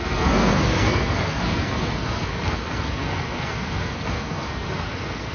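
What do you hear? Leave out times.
Tokaido Shinkansen N700-series train passing through a station at full speed without stopping.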